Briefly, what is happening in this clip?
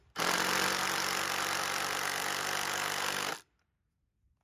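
Cordless impact driver driving a hex-head lag bolt through a galvanized railing holder into a wooden post. A few short trigger bursts come first.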